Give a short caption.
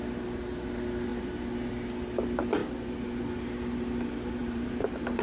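Automatic packaging line running: a steady machine hum with scattered knocks and clacks as boxes move along the conveyor.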